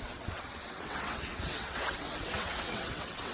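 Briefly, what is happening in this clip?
Steady, unbroken drone of insects at two high pitches, with a walker's footsteps thudding softly underneath.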